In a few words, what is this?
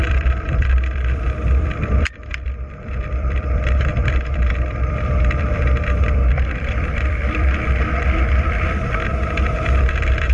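wind noise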